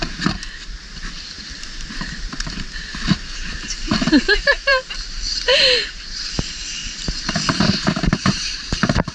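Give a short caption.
Snow crunching and a plastic sled scraping over it in short irregular crackles as it is shoved along.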